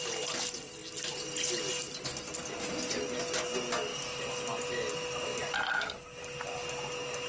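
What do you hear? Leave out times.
Tap water running onto peas in a plastic colander and splashing down into a stainless steel sink as the colander is moved under the stream, with a steady hum underneath.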